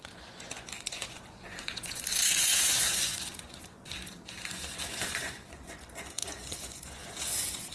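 Small plastic zip bags of diamond painting drills crinkling and rustling as they are handled and opened, loudest about two and a half seconds in, with a few light clicks.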